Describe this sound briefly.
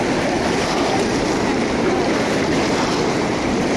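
Many people wading and splashing through shallow muddy water, plunging bamboo cone fish traps, a steady wash of splashing under the general hubbub of a large crowd.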